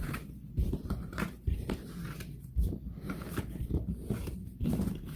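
Baseball cards being picked up off a board and stacked in the hands: irregular rustling with light clicks and taps of card and plastic, the sharpest about two and a half seconds in.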